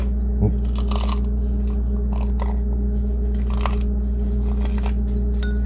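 Walnuts being crushed by hand and crumbled into a bowl: a run of small, irregular crunches and crackles over a steady low hum.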